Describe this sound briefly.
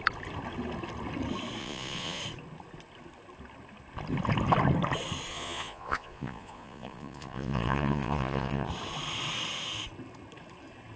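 Scuba breathing underwater through a regulator.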